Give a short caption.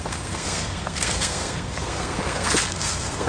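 Cord being wound around a wooden stake by hand: soft rustling and scraping of string against bark in a few short bursts.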